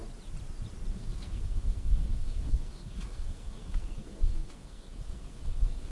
Otterburn Artillery Range - guns and skylarks
At archaeological site, overlooking valley with munitions storage bunkers. Davyshiel Commons and BSA site.